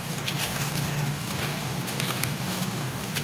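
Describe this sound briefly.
Light rustling and crackling of grass and dry leaves over a low steady rumble.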